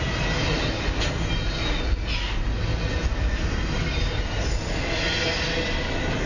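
Double-stack intermodal well cars of a long freight train rolling past: a loud, steady rumble of steel wheels on rail, with a high wheel squeal over it and a couple of short clanks about a half and one and a half seconds in.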